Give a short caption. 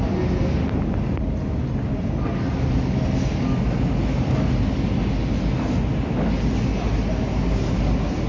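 Steady low rumble and hum of supermarket background noise.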